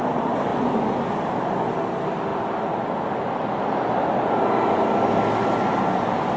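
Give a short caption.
Multi-chime air horn of an approaching NJ Transit ALP-45DP dual-mode locomotive, heard from a distance: several blasts in two groups.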